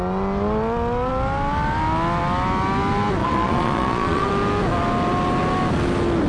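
Motorcycle engine accelerating, its pitch climbing steadily, then dropping in three quick steps about three and a half, five and six seconds in as it shifts up through the gears, before settling to a steady, slowly falling note. A steady rushing noise runs underneath.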